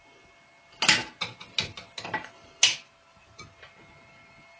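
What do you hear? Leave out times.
Clicking and rattling of small hard objects being handled.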